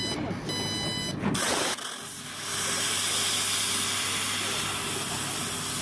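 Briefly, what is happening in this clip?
Fiber laser cutting machine working a steel sheet.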